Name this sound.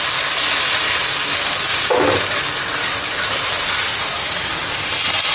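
batter sizzling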